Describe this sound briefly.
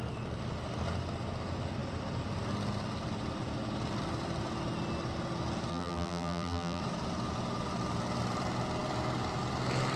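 Pulling tractor's engine running steadily at idle.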